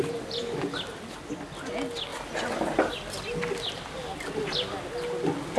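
A dove cooing over and over in short low notes, with a small bird chirping brief high falling notes in between.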